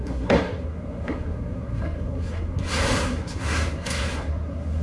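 Handling inside a hard plastic Ryobi tool box: a sharp plastic knock about half a second in, then scraping and rustling as the contents are shifted about.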